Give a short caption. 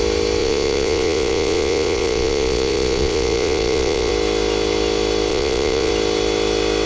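Compressed air rushing through a venturi coolant vacuum refill tool on the radiator filler neck, drawing vacuum on the engine cooling system.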